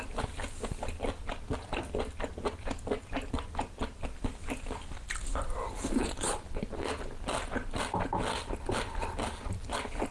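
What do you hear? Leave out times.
A person chewing food close to the microphone.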